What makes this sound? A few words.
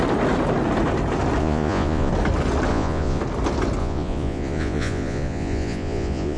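steam locomotive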